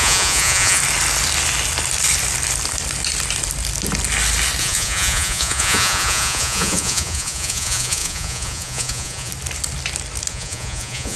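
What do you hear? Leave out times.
Eggs frying in oil in a nonstick pan: a steady sizzle full of small crackles and pops that slowly grows fainter.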